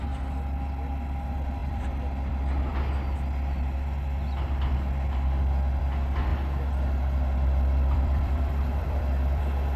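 Single-drum road roller's diesel engine running steadily as the machine rolls over loose soil, a deep, even drone with a faint steady whine above it.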